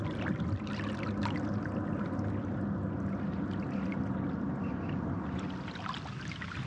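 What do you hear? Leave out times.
River water trickling and splashing around a stand-up paddleboard, with irregular small splashes throughout.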